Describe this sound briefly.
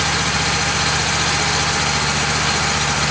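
Wood-Mizer LT15 portable sawmill's engine idling steadily with the blade not cutting.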